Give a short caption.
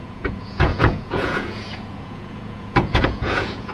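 Kitchen knife slicing through a raw potato and knocking down onto a wooden cutting board.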